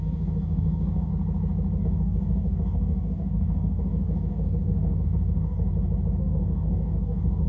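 Turbocharged 5.2-litre Magnum V8 of a Dodge Ram idling steadily through its newly built dual-tip exhaust, warming up on one of its first runs.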